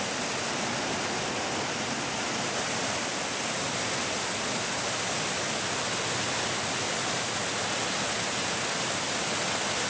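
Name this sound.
fountain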